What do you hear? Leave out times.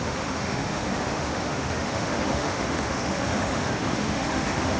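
Water rushing through a breach in a beaver dam, a steady rush that grows slightly louder as the flow through the gap increases.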